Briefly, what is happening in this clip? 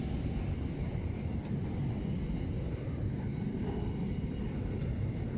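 Intermodal freight train's wagons rolling past: a steady rumble of steel wheels on the rails with faint regular clicks.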